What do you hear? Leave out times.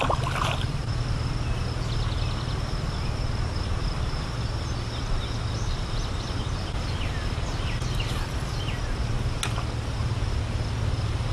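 Open-water sound from a fishing kayak on a calm pond: a steady low rumble with a faint high hum. There are a few sharp clicks and knocks, and a run of splashing in the latter part as a hooked bass is brought up to the kayak.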